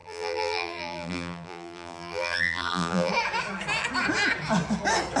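A toddler and an adult laughing together.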